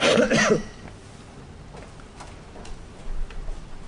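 A man coughing twice into his fist, a short burst in the first second. Faint clicks and rustles follow.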